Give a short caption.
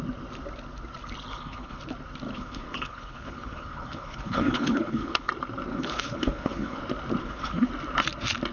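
Muffled underwater sound of a swimming pool during an underwater hockey game: water churned by swimmers' fins and bubbles, with a steady low hum and many scattered clicks and knocks. The churning swells louder several times as players crowd together.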